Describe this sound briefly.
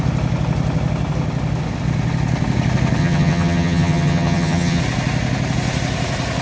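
Single-cylinder stationary diesel engine running steadily, driving a home-built bandsaw sawmill.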